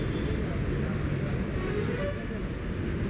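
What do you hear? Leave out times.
Express train's passenger coaches rolling into the station alongside the platform, a steady loud low rumble of wheels on the rails.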